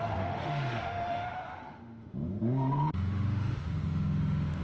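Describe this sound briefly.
Rally car engines revving hard.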